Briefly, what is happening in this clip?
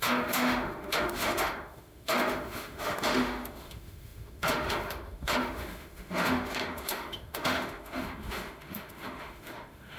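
Irregular wooden knocks and clunks, some loud, as split oak firewood is handled and fed into the steel firebox of an offset smoker.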